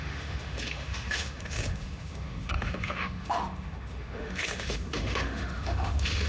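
Milk being ladled into a steel pot of boiling tea: pouring and splashing, with the metal ladle clinking against the pot several times, over a steady low rumble.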